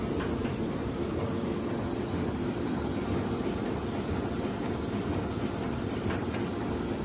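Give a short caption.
Shinohara 75 five-colour sheetfed offset printing press running: a steady, loud mechanical rush with a few held tones through it.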